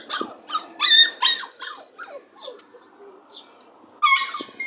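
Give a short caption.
Staffordshire Bull Terrier puppies crying and yelping in short, high-pitched bursts with sliding pitch, in four clusters with quieter gaps between.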